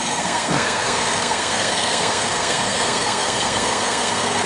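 Water pump running steadily, filling the pressure tank and building water pressure toward its 55 PSI cut-off.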